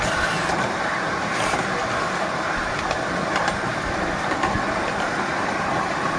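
Miniature ride-on railway train running along its track: a steady rumble and rattle of the cars' wheels on the rails, with a few faint clicks.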